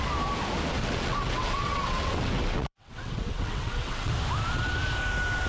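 Steady rush of a waterfall mixed with wind buffeting the microphone, with faint distant voices calling over it. The sound drops out sharply for an instant about two and a half seconds in.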